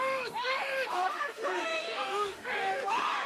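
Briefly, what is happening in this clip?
A large crowd of people shouting and yelling over one another, loud and unbroken, with many voices overlapping at once.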